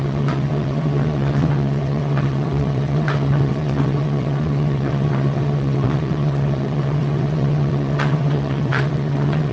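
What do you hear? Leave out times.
Indesit IDC8T3 condenser tumble dryer running: a steady low motor hum over the even noise of the turning drum and fan.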